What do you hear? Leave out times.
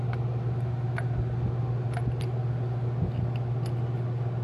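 A few scattered light metallic clicks as a spark plug socket and extension knock in the spark plug well while a new spark plug is threaded in by hand, over a steady low hum.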